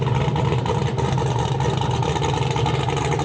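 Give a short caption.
Twin-turbo LSX V8 engine of a drag-race Chevy Silverado idling steadily, with muffled voices under it.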